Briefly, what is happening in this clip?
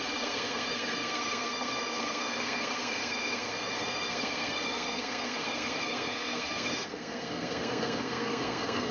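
Bandsaw running steadily and cutting a thin strip of wood, a constant motor and blade whine with the rasp of the blade through the wood.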